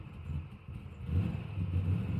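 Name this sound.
car engine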